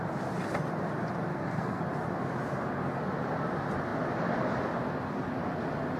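Steady rumble of a locomotive-hauled passenger train approaching along a railway viaduct, blended with distant city traffic, growing slightly louder towards the end.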